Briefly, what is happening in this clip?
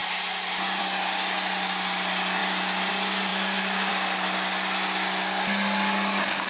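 A first-generation Dodge Ram's Cummins diesel held at high revs during a burnout, its pitch wavering as the rear tyres spin on the pavement.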